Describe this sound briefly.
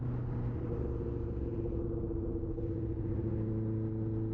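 Honda Hornet 600's inline-four engine running steadily at highway cruising speed, with wind rushing over the microphone.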